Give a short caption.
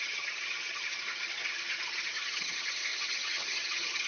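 Spring water running out from between rocks and falling, a steady rushing splash.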